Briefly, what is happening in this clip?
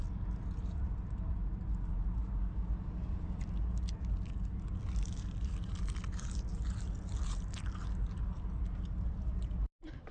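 Steady low rumble of a car cabin on the move, with scattered rustling and scraping handling noises over it.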